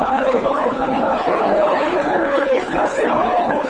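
Several people talking over one another in a room: overlapping chatter with no single clear voice.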